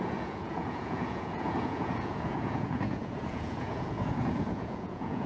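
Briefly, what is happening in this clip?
A passenger train of red coaches running past on the adjacent track at close range.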